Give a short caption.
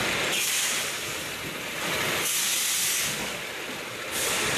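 Cup-sealing packaging line running, its conveyors and machinery giving a steady mechanical noise.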